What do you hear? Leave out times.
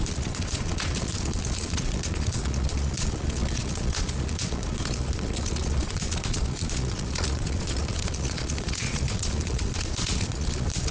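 Fire crackling: scattered, irregular pops and snaps over a steady low rumble.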